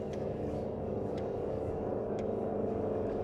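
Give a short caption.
A steady, low drone of several held tones over a rumble, the eerie suspense score of a horror film, unchanging in level throughout.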